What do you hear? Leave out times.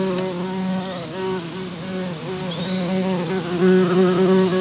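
A swarm of honey bees buzzing: a continuous drone whose pitch wavers, with several buzzes layered together.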